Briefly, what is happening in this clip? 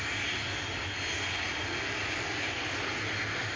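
Jet engines of small red-and-white jet trainers running loud and steady as the aircraft taxi on the runway.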